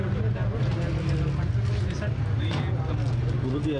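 Indistinct voices of people talking in a shop, over a steady low rumble.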